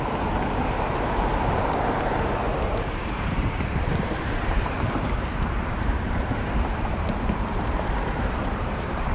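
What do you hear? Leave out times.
Bicycle tyres rolling over a gravel trail, a steady crunching hiss that swells and eases, with wind on the microphone and a few faint clicks.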